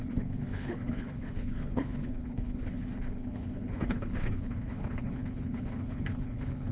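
Jeep Wrangler Rubicon's engine running at a steady pitch, heard from inside the cabin, as the tyres churn through snow on the trail. Scattered short knocks and rattles come through the body.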